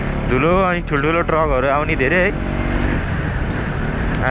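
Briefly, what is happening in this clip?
Bajaj Pulsar NS200 single-cylinder motorcycle engine and wind noise while riding along a highway and gaining speed.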